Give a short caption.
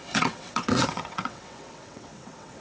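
Small metal clicks and scrapes from the old hand pump's plunger parts being handled as a nut is unscrewed by hand.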